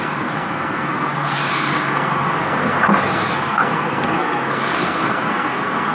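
Rear liftgate of a 2011 Chevrolet Traverse being unlatched and swung open: a sharp click of the latch releasing about two and a half seconds in, then a second, lighter click, over a steady outdoor hiss.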